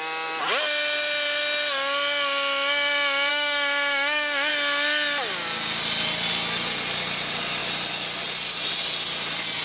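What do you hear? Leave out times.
Engine-driven sawmill running steadily while milling a pine log into boards.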